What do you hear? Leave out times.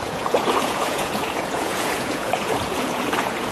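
Fox River flowing with a soft, steady rush of water, with a few faint knocks of footsteps on the stony bank.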